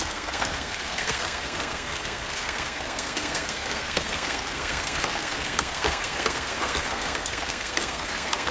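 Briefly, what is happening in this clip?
Steady rain falling, an even hiss with many individual drops ticking through it.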